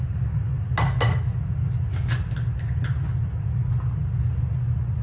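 Eggs being cracked against a mixing bowl: several light, sharp taps and clinks, over a steady low hum.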